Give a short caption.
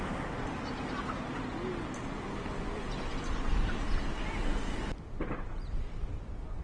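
Outdoor street ambience.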